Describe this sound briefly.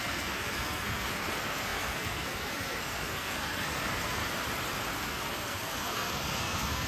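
Heavy monsoon rain pouring steadily, with gusts of wind rumbling on the microphone now and then.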